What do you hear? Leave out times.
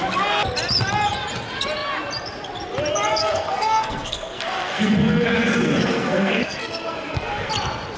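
Live game sound from a basketball court: a basketball bouncing on the hardwood amid the voices of players and crowd in the gym.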